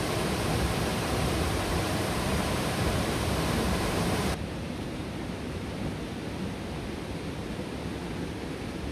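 Steady rush of water falling at Ilıca Waterfall. About halfway through it cuts suddenly to a quieter, duller rush.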